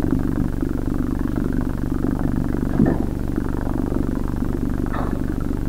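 Steady low hum in a pause of a speaker's talk, with a faint short sound about three seconds in.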